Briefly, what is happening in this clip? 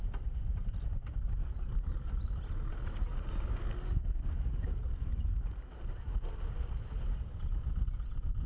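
Kubota farm tractor's diesel engine running under load as it drags a disc plough through flooded paddy mud.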